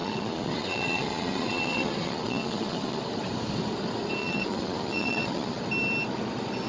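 Skid-steer loader's backup alarm sounding a short high beep a little more than once a second, pausing briefly about halfway through, over a steady rumble of engine and road noise.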